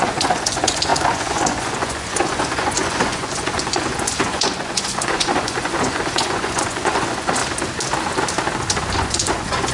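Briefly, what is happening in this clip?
Heavy rain pouring down.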